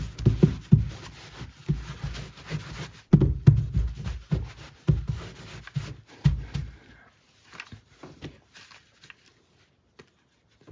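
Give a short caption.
Hands pressing and rubbing a folded terry towel down onto wet paper on a table to blot the water out.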